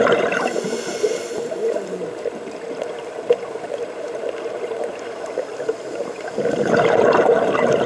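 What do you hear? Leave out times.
Scuba divers breathing through their regulators underwater.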